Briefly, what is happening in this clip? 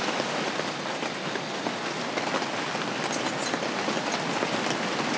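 Steady rain falling on a camping shelter's fabric roof, a dense, even hiss, with a few faint light clicks.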